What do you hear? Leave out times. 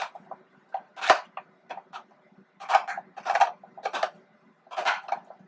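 Spice shaker of dried dill being shaken and tapped over a container of chopped yellow squash.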